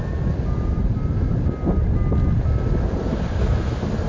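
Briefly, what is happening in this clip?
Jet turbine engine running, a low rumble under heavy wind noise on the microphone, with a faint whine that climbs slowly in pitch.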